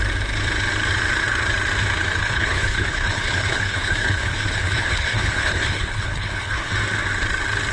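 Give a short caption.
Four-stroke racing kart engine running steadily under racing throttle, heard from on board the kart.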